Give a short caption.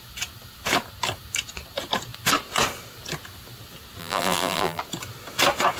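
Hard plastic clicks and knocks from handling a 1995 Dirt Devil MVP upright vacuum cleaner with its motor off, coming in irregular clusters.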